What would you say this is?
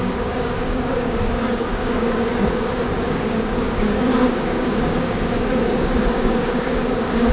Soundscapes > Nature
Very close to the beehive... Only got one stitch :-) "sum, sum, sum" Some birds in the background.